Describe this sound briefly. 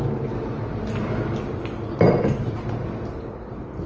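Scattered clinks and knocks of brass cups and plates on a wooden table while pani puri is eaten.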